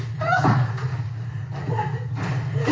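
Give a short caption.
Black padded plastic mailers rustling and crinkling, with short slaps as they are handled on a table.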